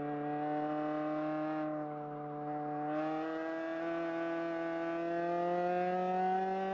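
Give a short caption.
MINI Cooper's four-cylinder engine heard from inside the stripped cabin, pulling hard on track with its pitch climbing slowly.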